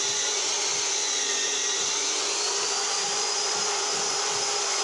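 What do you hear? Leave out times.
Long-handled electric drywall sander and its dust-extraction vacuum running together while sanding a wall, a steady loud motor whine over a low hum.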